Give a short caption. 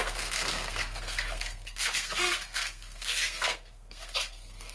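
Latex modelling balloons being twisted and handled, rubbing against each other and against the fingers in an irregular run of scratchy rubs.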